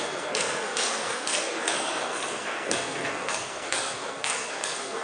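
Table tennis balls clicking off bats and tables in a sports hall, uneven sharp knocks about two a second, each with a short hall echo.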